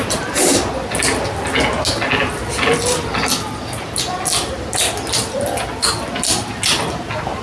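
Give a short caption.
A person eating by hand.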